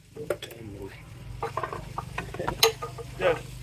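Metal clinks and knocks on a ZF truck gearbox being dismantled, with one sharp hammer-on-metal strike about three seconds in.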